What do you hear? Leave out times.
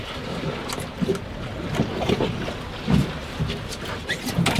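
Wind on the microphone and waves slapping against a drifting boat's hull, with irregular knocks and clatter as a heavy fish is reeled up on a conventional rod and reel.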